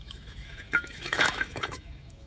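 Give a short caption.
Split firewood being handled and set down on dry leaf litter: scattered wooden knocks and clacks with leaf crunching.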